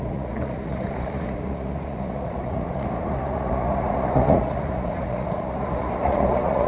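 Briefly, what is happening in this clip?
Road traffic crossing the bridge overhead: a steady hum of vehicles.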